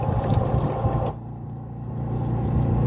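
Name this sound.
boat engine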